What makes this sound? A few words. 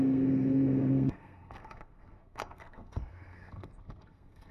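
outboard motor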